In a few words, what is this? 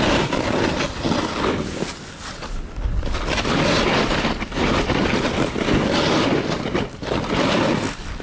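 snowboard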